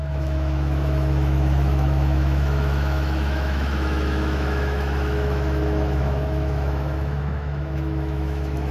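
Caterpillar 279D compact track loader's four-cylinder diesel engine running steadily as the machine turns in place on its rubber tracks, with a few higher tones coming and going over the low engine drone.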